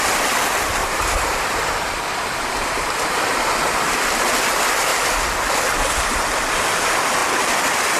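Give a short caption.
Waves washing onto a sandy beach.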